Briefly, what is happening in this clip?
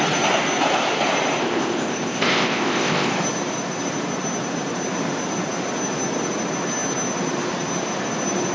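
Steady industrial noise from an induction billet heating line and mill machinery, with a constant high-pitched whine over a rushing hum.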